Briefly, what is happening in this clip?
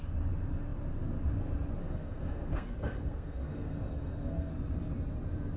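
Blackpool tram running along the seafront track, heard from inside the car.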